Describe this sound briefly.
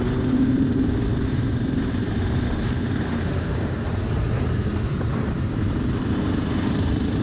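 Yamaha YZ125 two-stroke dirt bike engine running while under way, under a heavy, steady rumble of wind on the bike-mounted microphone.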